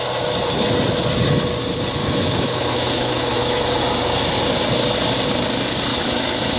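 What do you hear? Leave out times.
Eurocopter EC135 P2 helicopter lifting off and climbing away under full power. Its twin turboshaft engines and Fenestron tail fan give a steady high whine over the rotor noise.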